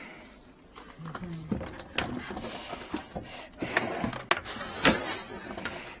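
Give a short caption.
Handling noise: scattered small clicks, knocks and rustles as gloved hands move cloths and gear about in the cabinet under a kitchen sink.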